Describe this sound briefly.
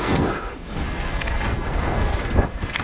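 Skis running over snow, with wind rushing across an action camera's microphone: a steady noise that drops out briefly a few times.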